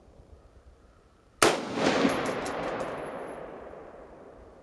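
A single shot from a DPMS M4 carbine, an AR-15-pattern rifle, about one and a half seconds in. The sharp report echoes and dies away over about two seconds.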